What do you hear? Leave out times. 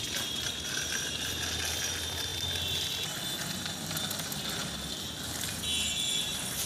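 Outdoor background.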